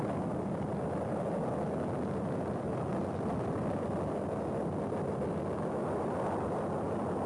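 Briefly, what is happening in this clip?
Saturn V rocket at liftoff, its engines making a loud, steady rumbling noise with no break.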